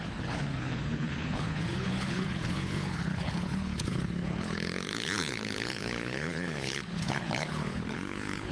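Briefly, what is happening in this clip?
Several motocross dirt bikes riding a dirt track, their engines revving up and down in pitch as they accelerate, shift and back off through the corners and jumps.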